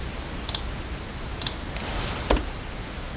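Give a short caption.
About ten light, sharp computer mouse clicks at irregular intervals, each one placing an anchor point with the pen tool in Adobe Illustrator.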